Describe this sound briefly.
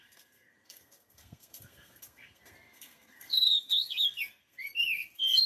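Oriental magpie-robin (chòe than) singing: two phrases of fast, sliding whistled notes rising and falling in pitch.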